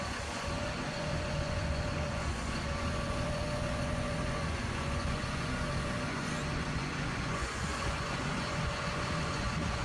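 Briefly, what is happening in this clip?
Forklift engine running steadily under load as it lowers a catamaran boat.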